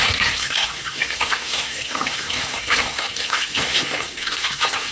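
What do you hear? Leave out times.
Kitchen tap running into a sink, water splashing steadily.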